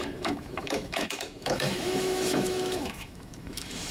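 Nylon tennis string being woven by hand through the main strings of a racquet on a stringing machine: scattered clicks and rubbing as the string is pulled and handled, with a short steady hum lasting about a second midway.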